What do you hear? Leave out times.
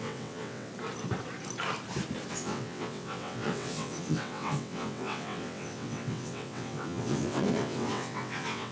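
Two Labradors, a chocolate adult and a black puppy, play-fighting: panting and scuffling, with short sounds here and there.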